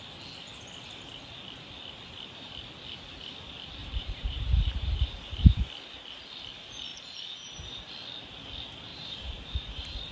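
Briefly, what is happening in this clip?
A high, rapidly pulsing chorus of calling insects, steady throughout.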